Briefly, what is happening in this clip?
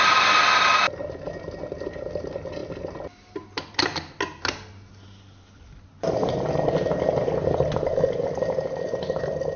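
Espresso being made on a La Peppina lever machine.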